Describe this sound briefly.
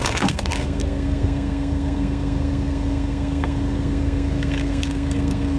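Car engine running at low speed as its tyre rolls over a plastic action figure and a plastic toy car, with three spells of sharp cracking and crunching as the plastic breaks.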